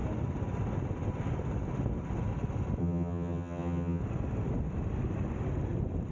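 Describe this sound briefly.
Royal Enfield single-cylinder motorcycle under way on a road, its engine mixed with steady wind rumble on the low-mounted action-camera microphone.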